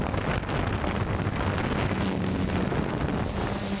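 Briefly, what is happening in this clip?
Electric motors and APC 10x4.5 propellers of a DJI F550 Flamewheel hexacopter humming in flight, picked up by the onboard camera.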